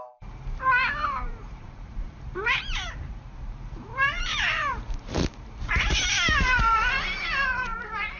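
Domestic cat meowing in a series of about five drawn-out calls that rise and fall in pitch. The longest and loudest starts about five and a half seconds in and lasts about a second and a half. A single sharp knock comes just before it.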